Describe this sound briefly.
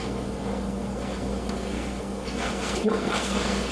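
Hand-handling of a biscuit joiner.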